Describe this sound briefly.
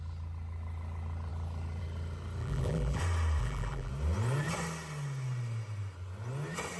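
Volkswagen Vento 2.0 turbocharged four-cylinder engine, stage 2 tuned, idling.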